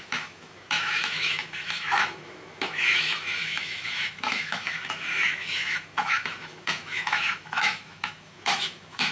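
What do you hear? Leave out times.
Bead-filled crunchy slime being pressed and stirred by hand in a glass dish.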